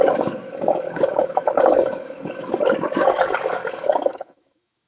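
Water splashing and running in an irregular rush, stopping abruptly about four and a half seconds in.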